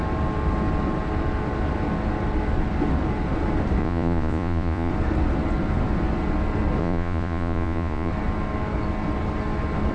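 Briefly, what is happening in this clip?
JR 107 series electric train in motion, heard from inside the car: a steady whine of several tones from the resistance-controlled DC traction motors and gears over a continuous rumble of wheels on rail, cruising at an even speed between stations.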